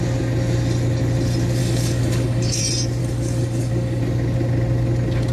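Forklift engine idling steadily, with a brief light clink about two and a half seconds in.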